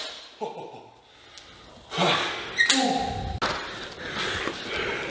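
Knocks and thuds of a loaded deadlift bar and its bumper plates on the gym floor just after a heavy lift, with a few short vocal sounds; the loudest knocks come about two and two and a half seconds in.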